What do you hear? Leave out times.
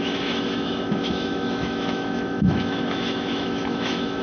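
Flour tortillas rustling softly as they are folded and pressed down over pot pie filling in a pie pan.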